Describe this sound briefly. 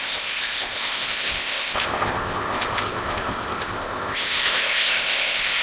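A few separate light knocks and clinks of kitchen utensils and cookware.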